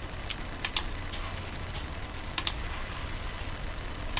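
Computer mouse double-clicks: three quick pairs of sharp clicks about two seconds apart, with a few fainter single clicks, over a steady low hum.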